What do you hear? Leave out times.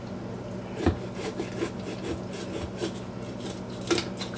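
A kitchen knife sawing through the backbone of a raw whole chicken on a wooden cutting board.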